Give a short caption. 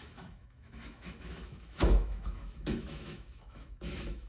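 Wooden knocks and clatter from fitting shims between an interior door jamb and its framing. A light click comes first.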